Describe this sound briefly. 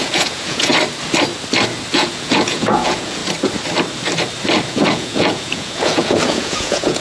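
A bicycle pedal being threaded into the crank arm by hand.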